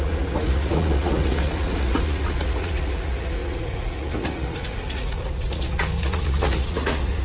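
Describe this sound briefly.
Tata Hitachi EX200LC tracked excavator's diesel engine running steadily as it works a rock pile, with knocks and scrapes of the bucket digging into broken rock and loose rock and soil sliding. The knocks come in bunches.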